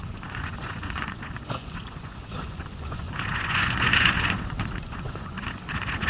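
Small waves splashing and crackling against the hull of an inflatable boat, with scattered light clicks and a louder burst of splashing about four seconds in.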